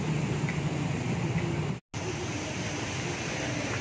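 Flooded-street ambience: a steady hiss of water with the low hum of motorbike engines wading through, broken by an abrupt cut about halfway through.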